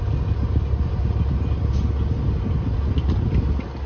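Peterbilt 379 semi truck's diesel engine running with a steady low rumble, heard from inside the cab.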